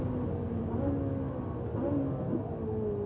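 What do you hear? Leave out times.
Ferrari supercar engine at full throttle on a track lap.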